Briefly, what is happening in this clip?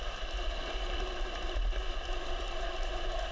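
Skateboard wheels rolling over a concrete road: a steady rumble with a faint whirring tone that wavers in pitch.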